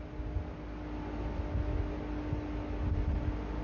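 Steady mechanical hum with a faint held tone over a low rumble: room background noise from a running machine.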